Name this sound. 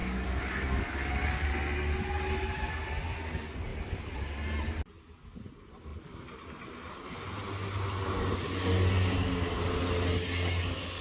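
go-kart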